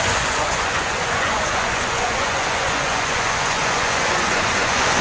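Heavy rain falling steadily on a street, an even hiss of rain on wet pavement.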